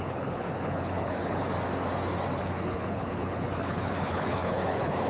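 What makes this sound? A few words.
ambient noise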